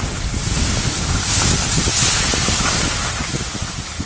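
Wind buffeting the microphone in a low, steady rumble, with the hiss of skis sliding over snow swelling about halfway through.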